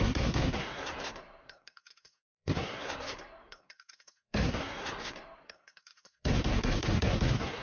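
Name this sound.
gunfire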